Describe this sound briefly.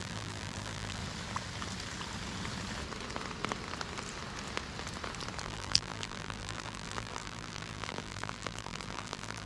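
Steady rain falling on lake water.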